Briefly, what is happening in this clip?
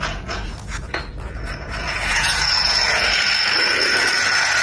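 Small plastic toy monster truck's gear motor: a few light clicks.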